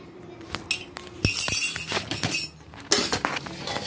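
Glass tumbler clinking against a steel cooking pot: a few sharp clinks and knocks about half a second in, then two spells of scraping and rustling as the cookware is handled.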